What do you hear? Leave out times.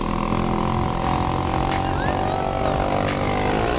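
Engine of a Jiger 152 six-wheeled amphibious ATV running under load.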